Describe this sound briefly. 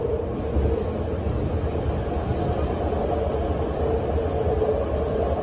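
Inside a BART Legacy A2 car at speed: a loud, steady rumble of wheels on rail.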